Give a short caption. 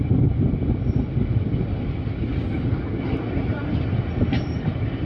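Passenger train running along the track: a steady rumble with irregular clatter from wheels and carriages on the rails.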